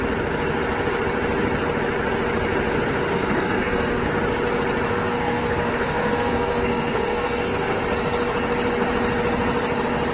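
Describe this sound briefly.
Double-head automatic industrial sewing machine running and stitching: a steady mechanical running noise with a constant high whine.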